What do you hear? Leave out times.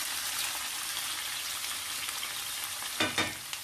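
Sliced vegetables with thyme and bay leaves sizzling steadily in plenty of hot oil in a pan as they are stirred.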